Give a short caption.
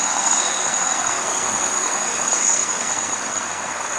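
Emirates Airbus A380's four jet engines running as the airliner moves along the ground.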